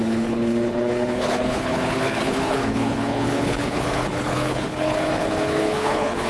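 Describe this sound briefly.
Inside the cabin of a Pro3 BMW E30 race car.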